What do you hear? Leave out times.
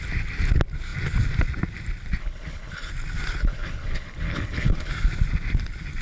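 Skis running through deep fresh powder, heard from a GoPro on the skier: a steady low rumbling rush with a hiss, broken by frequent irregular thumps and knocks from turns and bumps.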